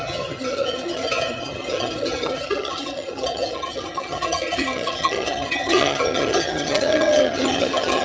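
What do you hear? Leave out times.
Many bells on a grazing sheep flock ringing and clanking continuously in an overlapping jangle.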